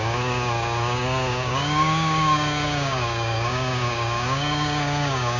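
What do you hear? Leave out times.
Two-stroke chainsaw cutting through a log, its engine pitch dipping and recovering again and again as the chain loads up in the wood.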